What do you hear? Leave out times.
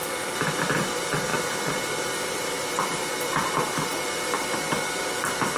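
Irregular small taps, clicks and scrapes of a hand tool working packed molding sand around a pattern in a wooden flask, coming in short clusters, over a steady background hum.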